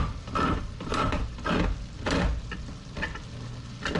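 Hand-held crank can opener cutting around the lid of a large tin can, a grinding rasp with each turn of the key about every half second, easing to lighter clicks over the last two seconds.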